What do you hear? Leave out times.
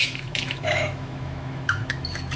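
Kitchen food-prep sounds.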